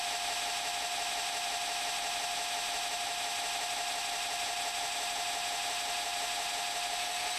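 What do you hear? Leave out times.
Shop-built 2x72 belt grinder with a 1.5 hp three-phase motor on a VFD, running and being sped up.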